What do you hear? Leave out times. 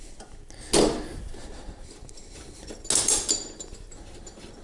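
Locking pliers clinking against the spark plug of a Tecumseh mower engine as the plug is worked loose and taken out.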